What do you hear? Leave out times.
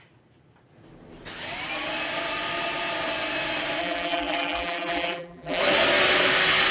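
Several separate runs of electric power tools working wood, among them a variable-speed jigsaw cutting a board.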